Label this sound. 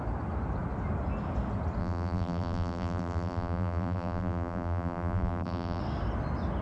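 outdoor ambience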